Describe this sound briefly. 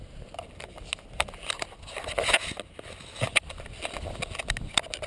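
Irregular clicks and knocks from a handheld camera being handled, over wind rumbling on the microphone.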